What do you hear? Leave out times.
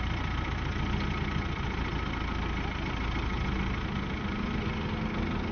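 Heavy diesel engine of a pick-and-carry crane running steadily, with a steady high whine over it.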